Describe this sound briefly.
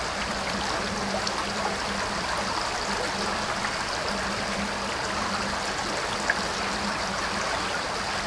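Steady rushing water noise, even and unbroken.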